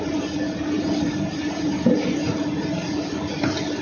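Steady machinery hum with a few fixed tones, under soft rubbing and two light knocks, about two seconds in and again near the end, as hands handle cut jumbo toilet paper rolls.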